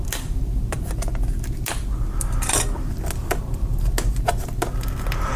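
Clear plastic wrapping on a DVD box set handled and picked at with the fingers: scattered sharp clicks and crackles at uneven intervals, over a low steady hum.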